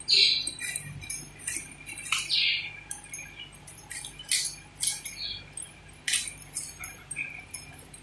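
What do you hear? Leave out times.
Pumpkin being cut on a boti, a floor-mounted curved blade: irregular short crunches and scrapes as the rind is pushed through the blade, mixed with the light clinking of glass bangles on the cutter's wrists.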